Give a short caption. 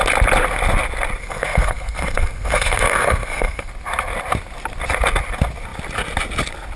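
Loosely mounted GoPro knocking and rattling on a running whippet's back, a dense run of small knocks and scrapes, with grass brushing past the camera.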